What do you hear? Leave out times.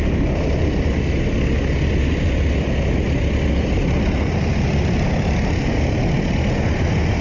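Go-kart engine running hard at racing speed, heard onboard with steady wind rush.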